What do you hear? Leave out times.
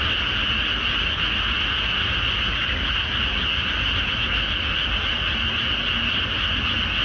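Dense chorus of frogs calling all at once, a steady unbroken high-pitched trill with no pauses.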